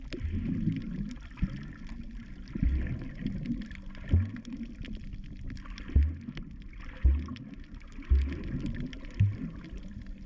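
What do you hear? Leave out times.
Muffled water sloshing and moving around a camera held underwater while snorkeling.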